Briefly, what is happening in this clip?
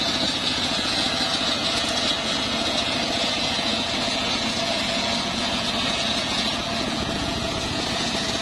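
Homemade circular sawmill running, its engine-driven blade cutting through a trembesi log: a steady engine drone under a high blade whine.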